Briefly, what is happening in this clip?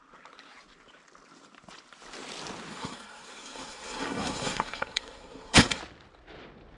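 A swelling rush of noise from a large flock of ducks lifting off the marsh.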